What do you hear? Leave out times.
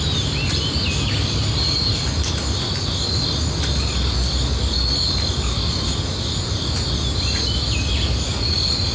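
A steady chorus of crickets and other insects chirping in a fast pulsing rhythm, with a few short chirps a handful of times and a low rumble beneath.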